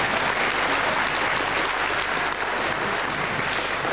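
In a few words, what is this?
applause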